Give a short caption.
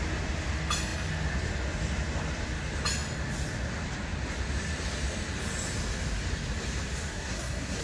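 CSX freight train at a grade crossing.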